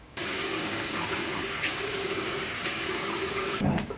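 Bathroom sink tap running: a steady rush of water with a low hum in it, turned on suddenly just after the start and shut off near the end with a short low thud.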